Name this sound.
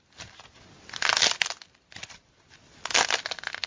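clay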